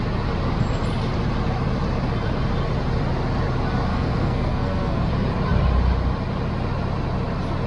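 Steady road traffic noise, with a brief louder low rumble a little after five and a half seconds in.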